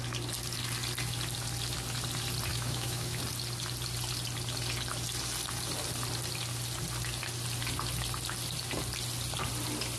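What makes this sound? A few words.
frying onions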